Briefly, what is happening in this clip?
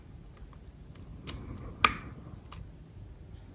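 Irregular small metallic clicks and ticks of a hook pick working the pins of an Assa Ruko lock cylinder under tension from a tension wrench.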